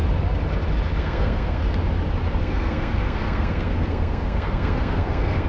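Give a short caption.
Ferry's diesel engines running in harbour: a steady deep rumble with a hiss over it.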